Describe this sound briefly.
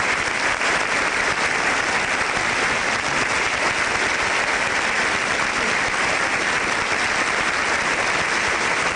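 Large audience applauding, a dense, steady clapping that holds at the same level throughout.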